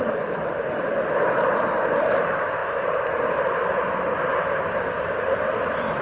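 Airbus A380's four turbofan engines running as the jet rolls along the runway: a loud, steady jet roar with a faint steady tone beneath it.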